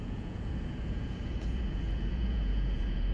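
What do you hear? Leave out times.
Hair-cutting scissors snipping through short hair in quick runs of small, crisp clicks, in two main bursts, over a steady background hum.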